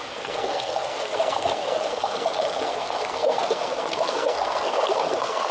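Shallow forest creek running and splashing over rocks. The sound is steady, and it gets louder about half a second in.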